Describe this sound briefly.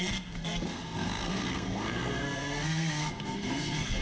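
Motocross bike engine heard from on board, revving hard and easing off again and again as it is ridden around a dirt track, with wind rushing over the microphone.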